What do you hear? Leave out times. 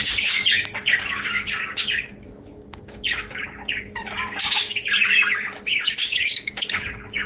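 Several pet budgerigars chirping and chattering in short bursts with brief pauses between.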